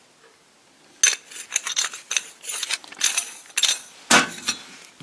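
Metal sink strainer parts (lock nut, washer and strainer body) being handled and clinking together. A quick run of clicks and clinks starts about a second in, with one louder knock a little past four seconds.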